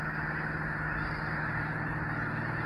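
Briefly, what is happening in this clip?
A huge flock of snow geese calling together: a steady, continuous chorus of many overlapping honks.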